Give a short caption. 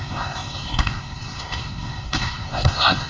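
A beach volleyball rally: five sharp smacks of hands and arms hitting the ball.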